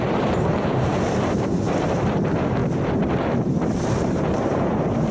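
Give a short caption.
Wind buffeting the microphone over a choppy sea, with waves washing.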